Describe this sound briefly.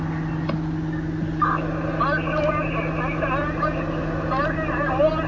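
Parked fire apparatus diesel engine idling with a steady low drone, while stretches of indistinct radio voices come and go over it.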